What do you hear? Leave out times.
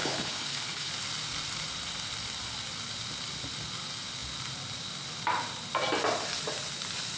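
Chopped onions sizzling in a nonstick pan.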